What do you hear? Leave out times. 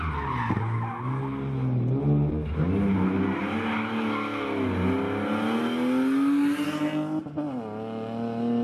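A rally-prepared BMW E36 320i's straight-six engine revving hard. The pitch climbs steadily through each gear and drops away on braking and downshifts, and the note jumps abruptly several times. There is tyre skidding on the gritty tarmac as the car slides through the corners.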